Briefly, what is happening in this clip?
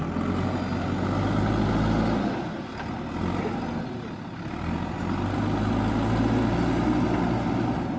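JCB backhoe loader's diesel engine running and revving up and easing off in several surges as the machine works.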